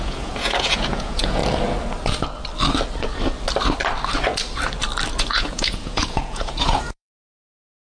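Close-miked biting and chewing of crunchy pineapple slices: many sharp, crisp cracks over steady chewing. It cuts off abruptly about seven seconds in.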